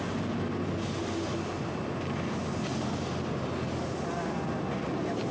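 Steady mechanical background rumble with a constant low hum and no distinct events.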